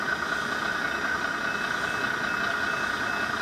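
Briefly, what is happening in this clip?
Steady engine idling sound with a constant high hum, unchanging throughout.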